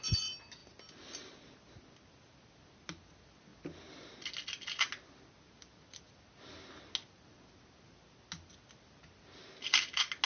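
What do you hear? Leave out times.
Clicking and clinking of an air rifle's rotary pellet magazine being handled and loaded by hand.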